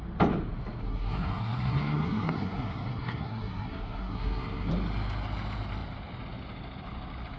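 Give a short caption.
2013 MAN TGX 480 tractor unit's 12.4-litre six-cylinder diesel engine running as the truck manoeuvres.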